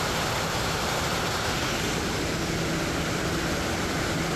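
Steady rush of the Fall Creek waterfall and rapids far below in the gorge, an even, unbroken roar of falling water.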